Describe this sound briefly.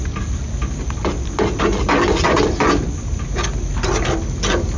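Metal spoon stirring thick grits in a small metal camp pot, scraping and clicking against the pot's sides and bottom in irregular strokes.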